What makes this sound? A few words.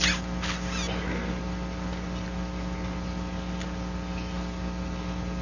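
paper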